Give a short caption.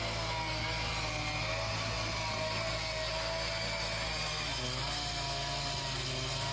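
Petrol cut-off saw (two-stroke disc cutter) cutting through tarmac with water fed onto the blade. It runs steadily throughout, its engine pitch wavering and dipping briefly a few times as the blade bites.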